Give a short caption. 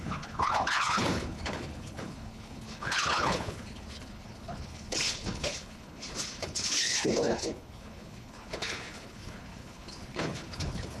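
A heavy steel vending machine being walked across a pickup's bed to the tailgate.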